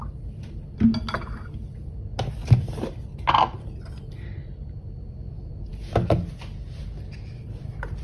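A few scattered knocks and clinks of a soy sauce bottle and a flour jar being handled and set down on a granite countertop beside a plate, over quiet room noise.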